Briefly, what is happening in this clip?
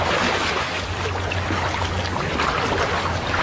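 A brown bear wading through a shallow river, its legs sloshing and splashing in irregular swells over the steady rush of running water.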